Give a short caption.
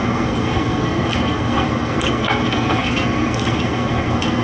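A person chewing and eating saucy barbecue ribs close to the microphone, with a handful of sharp mouth or finger smacks.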